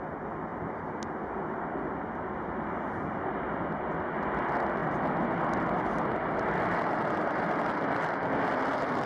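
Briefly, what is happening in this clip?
Rockwell B-1B Lancer's four General Electric F101 afterburning turbofans at full afterburner on the takeoff run and climb-out.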